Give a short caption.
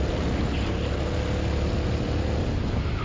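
Racing go-kart engine running at race pace, its pitch rising and falling again and again as it revs up the straights and drops for the corners.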